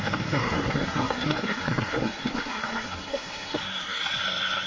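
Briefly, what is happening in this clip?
Scuba diver breathing through a regulator underwater.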